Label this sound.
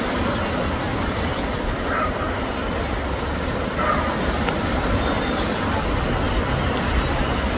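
background rumble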